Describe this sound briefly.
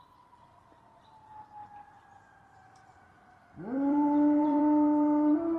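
German shepherd dog howling at fire truck sirens.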